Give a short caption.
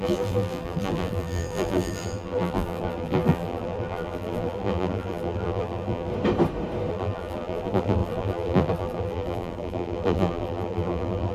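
Nagano Electric Railway 1000 series 'Yukemuri' electric train running along the line, heard from inside at the front.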